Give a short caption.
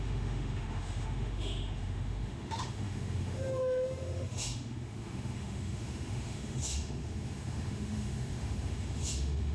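Heavy truck's engine running steadily at low revs.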